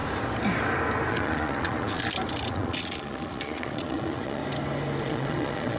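Eating sounds from fried chicken sandwiches: chewing and mouth noises with scattered small clicks, and a crackle of paper wrappers about two seconds in. A low steady hum from the car runs underneath.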